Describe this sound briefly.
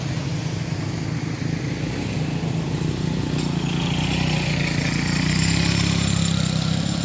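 A motor vehicle passing by.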